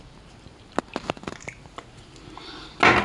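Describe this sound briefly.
Plastic toy packaging and a plastic slime tub being handled and opened.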